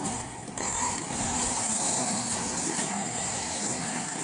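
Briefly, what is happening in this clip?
Petrol string trimmer running steadily as it cuts grass.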